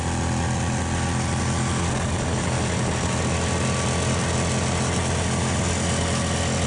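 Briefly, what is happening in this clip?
Subaru 360's small air-cooled two-stroke twin-cylinder engine idling steadily.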